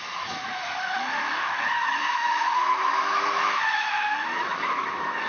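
Rear tyres of a drifting BMW E36 squealing in one long wavering tone as the car slides sideways, with its engine revving and dropping underneath. Loudest about three seconds in.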